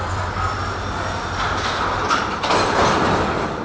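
Freight train of covered goods wagons rolling past close by: a steady rumble and clatter of wagon wheels on the rails, growing louder around three seconds in.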